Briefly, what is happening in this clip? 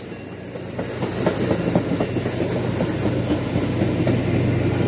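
Amtrak passenger train passing close by, led by a Siemens Charger diesel-electric locomotive: a steady engine drone.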